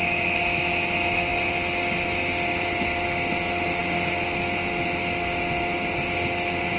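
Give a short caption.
Mariner 15 hp outboard motor running steadily, driving a 14.5-foot flats skiff along at cruising speed, with wind noise.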